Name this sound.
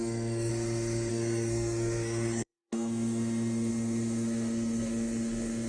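machine hum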